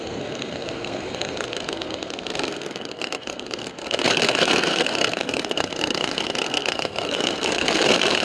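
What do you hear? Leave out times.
Engineless gravity-racer cart coasting fast downhill: its wheels rumble and rattle over the street, with wind buffeting the onboard microphone.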